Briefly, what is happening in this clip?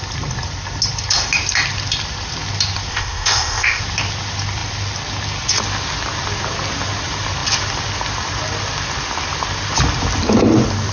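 Chicken pakoras deep-frying in hot oil in a steel kadai.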